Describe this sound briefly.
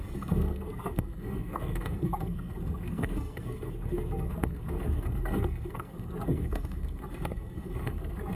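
Gusty wind rumbling on the camera microphone, with choppy water lapping against the hull of a small boat.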